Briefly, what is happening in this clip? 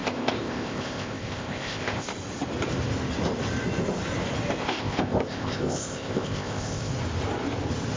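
Intermodal freight train's double-stack well cars rolling slowly past: a steady rumble and clatter of steel wheels over the rail joints.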